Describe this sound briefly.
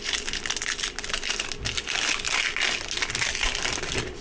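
Foil wrapper of a Donruss basketball card pack crinkling and tearing as it is pulled open by hand.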